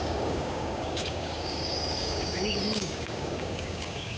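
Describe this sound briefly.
Steady outdoor background noise with scattered bird chirps.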